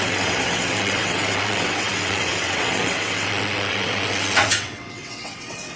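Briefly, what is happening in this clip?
Electric coconut trimming machine running, its blade shaving the husk off a green coconut.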